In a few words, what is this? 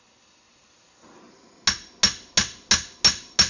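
hammer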